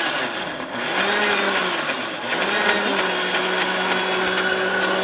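Countertop blender pureeing maraschino cherries in their juice. The motor's pitch rises and falls about three times over the first three seconds as the fruit churns, then holds steady.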